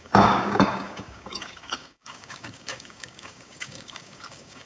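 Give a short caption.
A person chewing and crunching a mouthful of green papaya salad and rice. A few sharp knocks of spoon and fork on the plate come through.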